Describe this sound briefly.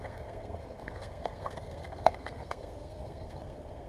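Stones clacking under footsteps at the river's edge.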